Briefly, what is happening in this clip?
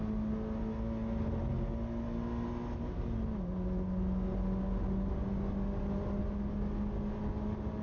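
Mazda MX-5 race car's four-cylinder engine heard from the open cockpit, running hard under load at a fairly steady pitch, with brief dips and a wavering pitch as the throttle is lifted and fed back in through corners.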